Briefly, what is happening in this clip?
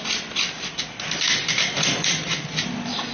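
Handling noise from stiff insulated wires and a plastic wall switch being worked by hand.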